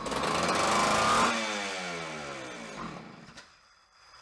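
Homelite Super XL Automatic chainsaw's two-stroke engine catching on a pull of the starter, revving for about a second and a half, then falling in pitch as it winds down and dies about three and a half seconds in: a brief start that does not keep running.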